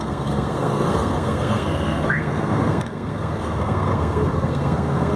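Steady roadside din of street traffic, with a couple of sharp clicks and a brief rising chirp about two and a half seconds in.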